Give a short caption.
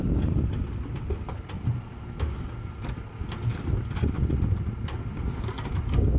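Rear-loader garbage truck's engine idling steadily, with plastic trash cans knocking against the hopper now and then as they are emptied by hand.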